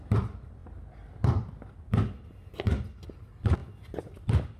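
A basketball being dribbled: about eight separate bounces, a little under a second apart, coming quicker near the end.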